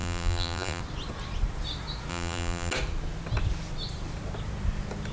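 A single sharp click about two and a half seconds in, with a fainter tap about half a second in, as the mower's handle and its hardware are worked into position. Faint bird chirps over low outdoor rumble.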